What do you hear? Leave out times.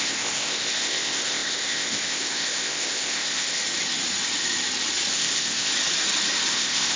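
Märklin model trains running on the layout.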